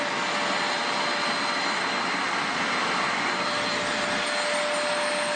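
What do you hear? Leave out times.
Multilaser HO03 1000 W stick/hand vacuum cleaner switched on.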